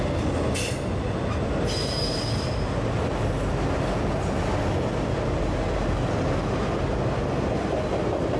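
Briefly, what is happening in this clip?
Freight train of autorack cars rolling past: a steady rumble of steel wheels on the rails, with thin high-pitched wheel squeal coming and going through the first two-thirds.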